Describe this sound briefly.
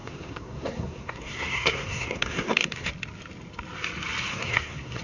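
Grass blades rustling and crackling close to the microphone, with scattered handling clicks, in two denser spells.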